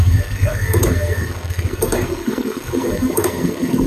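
Computer mouse clicking: three short, sharp clicks roughly a second or so apart, over a low hum that fades out about halfway through.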